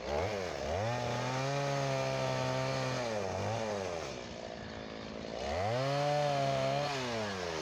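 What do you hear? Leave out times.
Two-stroke gas chainsaw carving into a log, its engine pitch sagging under load and climbing again over and over as each cut is made and eased off.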